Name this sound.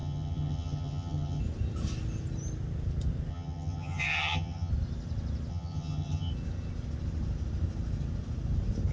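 sheep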